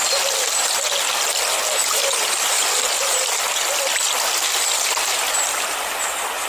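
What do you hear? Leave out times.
Shallow forest stream rushing over stones, a steady, even rush of water.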